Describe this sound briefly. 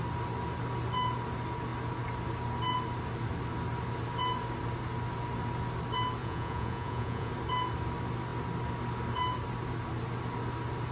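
Elevator car descending steadily with a low hum and a thin steady whine.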